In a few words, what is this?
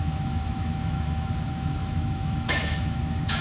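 kitchen machinery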